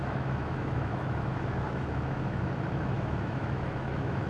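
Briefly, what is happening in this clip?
A vehicle engine idling, a steady low hum that doesn't change, over general street ambience.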